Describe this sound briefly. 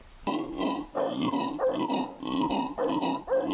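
Black howler monkey (Alouatta caraya) howling.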